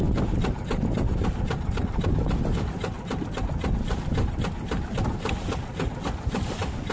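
Small fishing boat's engine rumbling steadily, under a quick, uneven run of short knocks and clicks, several a second.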